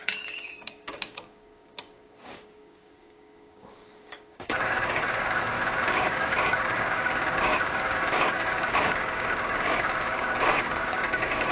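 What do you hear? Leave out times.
A few light metal clicks.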